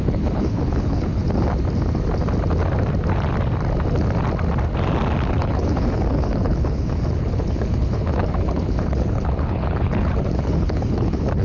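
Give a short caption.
Motorcycle riding at highway speed: steady wind buffeting on the microphone over the bike's engine and road noise.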